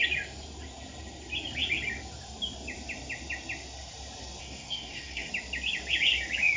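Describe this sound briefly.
Red-whiskered bulbul singing: short phrases of quick repeated notes and sweeping whistles, one after another with brief pauses.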